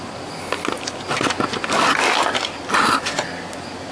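Small tools and parts being handled on a wooden workbench: a few sharp clicks about a second in, then scraping and rustling, and two knocks around three seconds.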